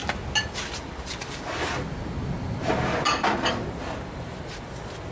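Handling noise as a hand-held camera is moved, scattered clicks and a soft rustle, over a low steady outdoor rumble.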